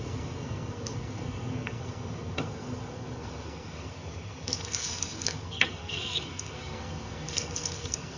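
Wooden spoon stirring diced potatoes and tomatoes in a pan of watery curry: liquid sloshing and splashing, with a few brief knocks of the spoon against the pan, the busiest stirring about halfway through and near the end. A steady low rumble sits underneath.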